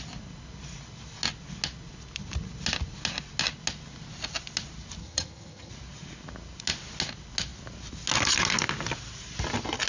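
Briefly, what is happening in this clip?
A Sharpie marker and a cat's claws knocking and scraping on a wood-grain floor as the cat paws at the marker: scattered light clicks and scratches.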